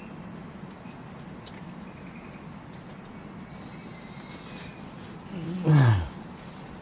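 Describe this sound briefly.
Night jungle ambience.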